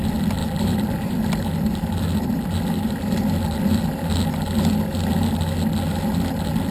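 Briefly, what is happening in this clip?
Steady low rumble of wind buffeting the microphone, mixed with road noise, while moving along a road at speed.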